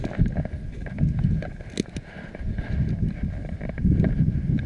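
Footsteps tramping along a muddy dirt track, a few steps a second, with wind buffeting the microphone.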